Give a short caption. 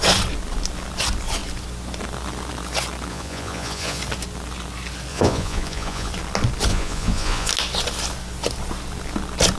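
Thick cloud dough slime being stretched, pulled apart and poked by hand.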